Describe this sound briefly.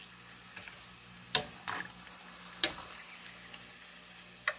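Tortilla pieces frying in a pan of hot oil, a faint steady sizzle, broken by scattered sharp clicks of metal tongs against the pan as the pieces are turned and lifted out.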